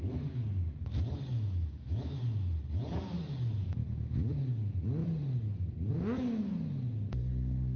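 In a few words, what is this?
motorcycle exhaust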